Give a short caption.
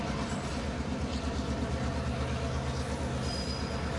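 Diesel locomotive running steadily as it hauls a train of covered hopper cars past, with the rumble and clatter of the cars rolling on the rails.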